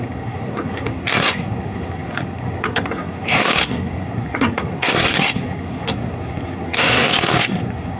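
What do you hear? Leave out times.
Cordless impact wrench running the wheel's lug nuts down.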